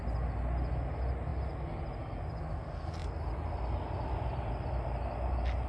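Steady low rumble of vehicle and road noise on a highway, with two faint clicks along the way.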